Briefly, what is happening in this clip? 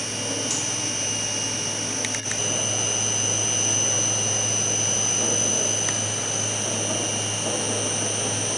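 A machine running steadily.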